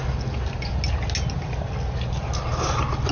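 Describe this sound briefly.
Slurping of pho broth and noodles in short bursts, with sharp clinks of bowls and chopsticks, over a steady low hum.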